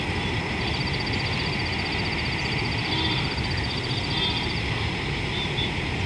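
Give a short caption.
Outdoor ambience beside a muddy river: a steady low rush with a high, rapidly pulsed trill that runs in long stretches and breaks off several times, plus a few faint chirps.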